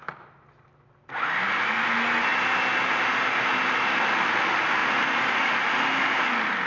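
Food processor motor running steadily for about six seconds, whirling pasta dough of flour, egg yolks and olive oil at the coarse-meal stage. A few light clicks come before it starts, about a second in, and it winds down just before the end.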